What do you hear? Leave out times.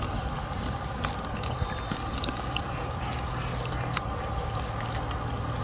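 Brown rat nibbling at a chunk of pumpkin-seed bait cake: faint scattered small clicks and rustles over a steady low hum.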